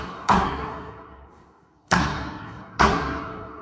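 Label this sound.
door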